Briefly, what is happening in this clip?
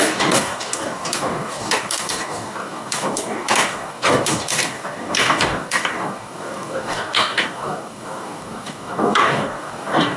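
Hailstones striking hard surfaces in a hailstorm.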